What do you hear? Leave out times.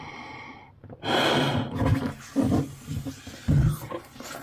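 A person blowing up a large latex balloon by mouth: several long breaths blown into it.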